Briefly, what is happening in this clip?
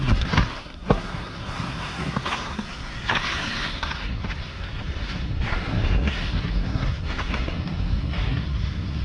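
Wind buffeting the camera microphone and the GT Snoracer sled's skis hissing and bumping over snow during a fast downhill run.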